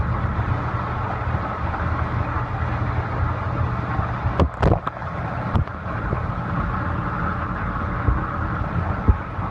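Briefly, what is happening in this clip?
Dishwasher running its wash cycle, heard from inside the tub through a phone's sealed waterproof case: a steady pump hum under the hiss of water spraying, with a few scattered knocks.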